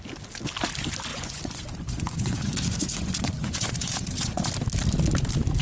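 Irregular knocks and slaps of live fish flapping on the wooden deck of a small boat as they are picked out of a cast net, with the rustle of the net being handled.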